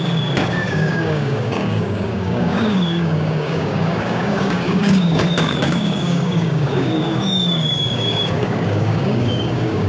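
Several TCR touring cars with turbocharged four-cylinder engines driving past one after another at low speed, each engine note falling in pitch as the car goes by, with a thin high whine over them.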